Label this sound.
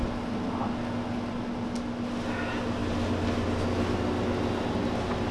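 machine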